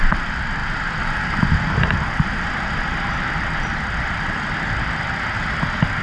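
Steady outdoor rumble and hiss of wind on the camera's microphone, with a few small clicks and taps as hands handle the fishing rod and a soft-plastic lure.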